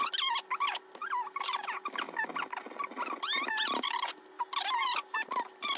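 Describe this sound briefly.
A coin scratching the coating off paper scratch lottery tickets in quick runs of short, high squeaks with brief pauses between strokes.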